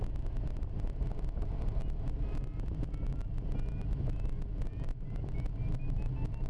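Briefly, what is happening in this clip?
Steady rushing noise of airflow in a glider cockpit, with a variometer's beeping tone sliding up and down in pitch as the glider climbs and sinks.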